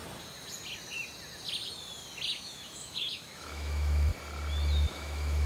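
Rainforest ambience: several short bird chirps and whistles over steady high insect-like tones. About two-thirds of the way in, a loud, deep pulsing sound starts and repeats roughly every three-quarters of a second; each pulse swells and then cuts off sharply.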